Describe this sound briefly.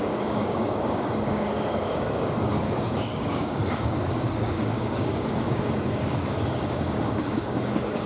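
Double-stack intermodal container train of articulated well cars rolling past, its wheels making a steady rumble on the rails with light clicks and clatter throughout.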